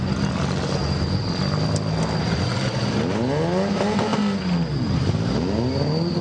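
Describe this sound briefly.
Several compact demolition-derby cars' engines revving up and down over and over as the cars accelerate, back up and ram in the mud.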